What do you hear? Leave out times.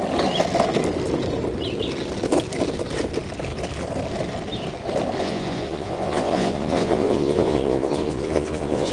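Longboard wheels rolling along a paved path, a steady rolling noise that swells and eases with speed, with occasional sharp clicks.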